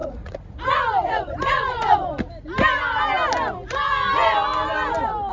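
A group of girls shouting a cheer chant together in short rhythmic calls, breaking into a longer, drawn-out group yell about two and a half seconds in.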